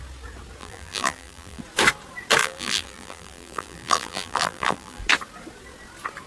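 Wooden strips knocking and clicking against each other and the tabletop as they are picked up and fitted by hand: a scattered run of short, sharp taps beginning about one and a half seconds in, the first one the loudest.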